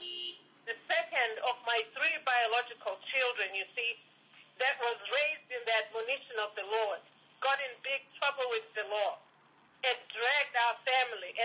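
Only speech: a voice talking steadily in phrases with short pauses, thin and cut off in the highs as heard over a telephone line.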